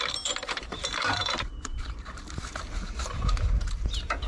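Metal chain of a chain wrench clinking and rattling as it is wrapped around a camshaft timing sprocket, with most of the clinks in the first second or so.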